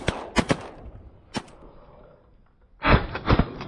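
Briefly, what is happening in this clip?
A rapid, irregular run of sharp cracks and knocks in two clusters.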